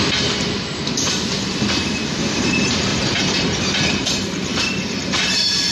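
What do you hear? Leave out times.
WAP-7 electric locomotive pulling an express out of a station, growing steadily louder as it draws level and passes. The passenger coaches follow, their wheels clicking irregularly over the rail joints.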